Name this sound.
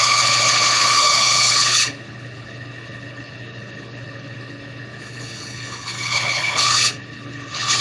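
bandsaw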